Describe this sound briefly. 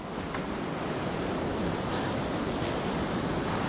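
Steady rush of whitewater rapids heard from a kayak running them, with a few short, sharp splashes of water hitting the kayak and the camera.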